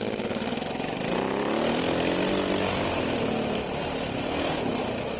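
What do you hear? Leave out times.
Husaberg FE570 single-cylinder four-stroke dirt bike engine running under load as it is ridden, the throttle opening and closing so the revs rise and fall.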